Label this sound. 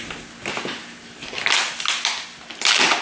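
foil pouch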